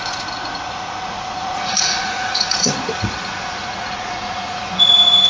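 Fan of a PeRSo battery-powered air-purifying respirator running with a steady hum, pushing a good airflow through the hose, with a few light handling clicks. Near the end a single high beep sounds for about half a second and is the loudest thing here.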